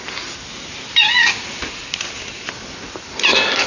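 A cat gives one short, high-pitched meow about a second in.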